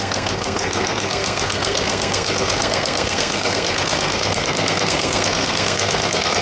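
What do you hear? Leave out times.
Black domestic sewing machine stitching in a rapid, even rhythm.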